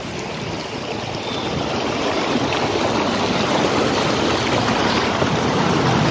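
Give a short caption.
A car's front tyre ploughing through floodwater on a road, throwing up a steady rushing splash of spray, with the car's engine humming underneath.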